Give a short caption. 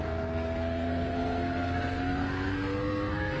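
Yamaha R1 inline-four sportbike engine under hard track riding: its pitch climbs and drops back again and again as it revs out and shifts through the gears, with longer falling sweeps as it slows for corners. Heavy wind rush on the bike-mounted camera runs underneath.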